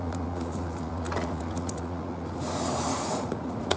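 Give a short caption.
Shrink-wrapped cardboard board-game box handled and turned over in the hands.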